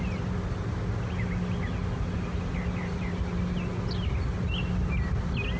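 Honey bee swarm humming steadily at one low pitch around the hive box, fading about four and a half seconds in, while small birds chirp repeatedly.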